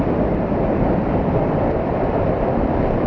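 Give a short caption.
Steady rush of a waterfall splashing into its rock pool, heard up close.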